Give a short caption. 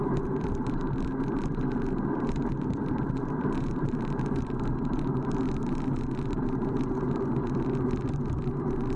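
Dull, steady road noise from a fatbike rolling downhill on asphalt: its wide tyres humming on the road, mixed with wind rushing over the handlebar-mounted action camera's microphone.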